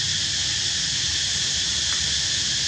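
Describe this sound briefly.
Steady outdoor ambience.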